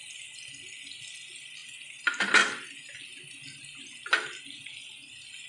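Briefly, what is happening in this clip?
Julienned chayote, tomato and onion sizzling in hot oil in a frying pan, a steady high hiss.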